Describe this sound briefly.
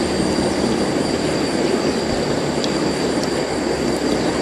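Steady rushing of stream water, an even noise with a thin, steady high whine above it.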